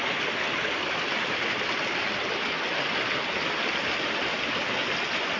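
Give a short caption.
Shallow stream flowing and splashing over rocks and boulders.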